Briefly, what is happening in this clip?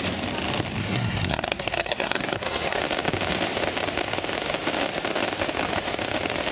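Fireworks display: aerial shells bursting in a dense, unbroken barrage of many rapid, overlapping bangs and pops.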